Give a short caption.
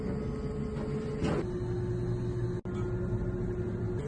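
Gelato batch freezer running as it extrudes ice cream.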